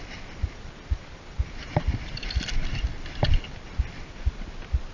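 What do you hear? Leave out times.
Handling noise from an angler winding a spinning reel and working the rod.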